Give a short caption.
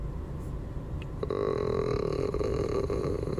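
Steady low background hum.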